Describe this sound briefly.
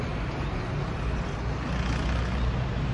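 Steady low rumble of distant road traffic, an even outdoor city hum with no single event standing out.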